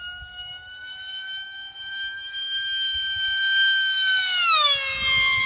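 Ritewing Demon's Mega 16/30/2C electric motor and 6x4 APC propeller whining at high speed, the pitch creeping up as it gets louder, then dropping sharply about four and a half seconds in as the plane flies past.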